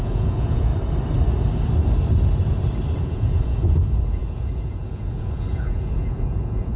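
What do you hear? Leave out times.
Steady low rumble of a car's road and engine noise heard from inside the cabin while driving.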